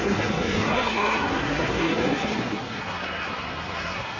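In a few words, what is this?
freight train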